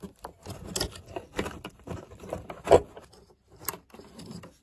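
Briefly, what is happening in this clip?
Gloved hands handling wiring harnesses and plastic electrical connectors in a car's engine bay: irregular clicks, taps, scrapes and glove rustling.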